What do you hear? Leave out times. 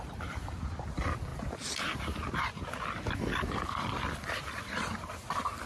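Several American Bully dogs tussling over a stick they all have in their jaws, with low growls and scuffling.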